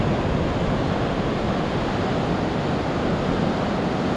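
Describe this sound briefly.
Ocean surf breaking steadily offshore, a continuous even rush of waves, mixed with wind noise on the microphone.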